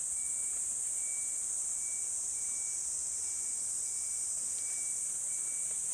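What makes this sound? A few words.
insects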